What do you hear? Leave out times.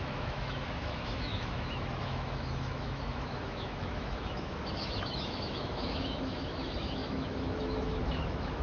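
Outdoor ambience: a steady low rumble with scattered short, high chirps from small birds throughout.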